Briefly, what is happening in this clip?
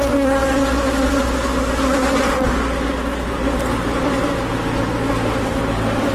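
Many honey bees from an open hive buzzing in a dense, steady hum, with single bees swelling louder as they fly close past the microphone. The colony is agitated.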